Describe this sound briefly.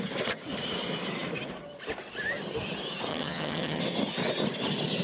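Radio-controlled monster trucks racing on dirt: their motors and gearboxes give a high whine that rises and falls with the throttle, over the scrabble of tyres on the dirt.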